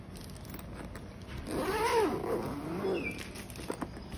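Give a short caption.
Hands handling a fabric knife bag on plastic wrap: rustling, a few sharp clicks, and its zip being pulled open.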